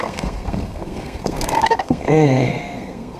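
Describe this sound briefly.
A small hooked largemouth bass splashing at the surface beside a fishing kayak as it is reeled in and swung aboard, with irregular knocks and clicks of rod and gear against the hull.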